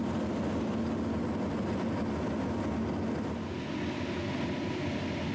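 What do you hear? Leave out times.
Claas Lexion 750 Terra-Trac combine harvesting corn, heard from inside its cab: a steady, dense machine din with a thin steady whine.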